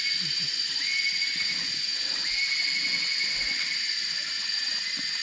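Steady high-pitched drone of rainforest insects. A second, lower buzzing note sets in several times and holds for a second or so each time.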